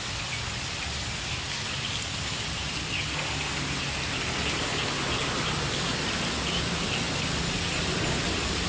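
Steady rain falling, an even hiss. Underneath it a low rumble grows slightly louder: the diesel locomotive approaching in the distance.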